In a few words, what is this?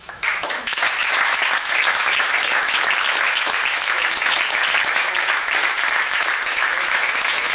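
audience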